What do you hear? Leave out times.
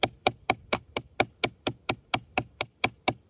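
Deer-bone adze blade chopping into dry willow wood.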